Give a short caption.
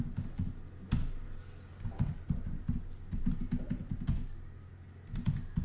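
Typing on a computer keyboard.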